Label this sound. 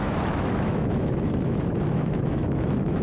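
wind noise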